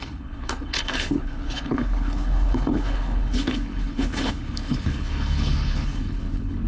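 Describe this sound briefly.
Scattered sharp clicks and knocks of a plastic motorcycle instrument-cluster housing and its wire connectors being handled and turned over on a wooden workbench.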